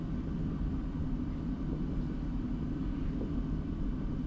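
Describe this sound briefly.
Siemens Combino tram heard from the driver's cab: a steady low rumble with a few sharp clicks scattered through it.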